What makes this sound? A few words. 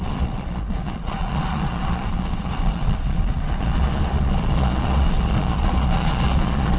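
wind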